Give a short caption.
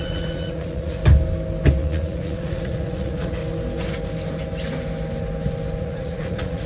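Cabin sound of a Bogdan T70117 trolleybus underway: a steady electric hum of several constant tones from the drive over a low road rumble.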